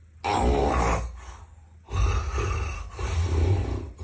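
Loud snoring from a person asleep on his back. One long snore starts about half a second in, and a run of further snores follows from about two seconds in.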